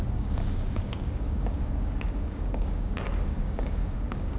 Pedestrian passage across/below Radio Rijeka building.